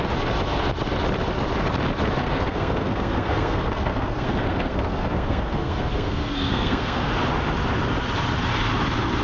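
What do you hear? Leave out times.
Royal Enfield 450 single-cylinder motorcycle engine revving up and down while riding, under heavy wind noise on the helmet camera's microphone.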